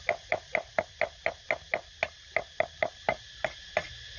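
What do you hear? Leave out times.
Large knife chopping garlic on a round wooden chopping block: a few separate heavy knocks.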